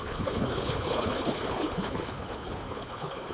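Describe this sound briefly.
Strong wind buffeting the microphone over choppy waves washing against shoreline rocks, a steady rushing noise.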